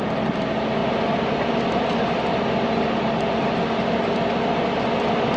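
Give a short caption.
Toyota LandCruiser 80 Series engine driving off.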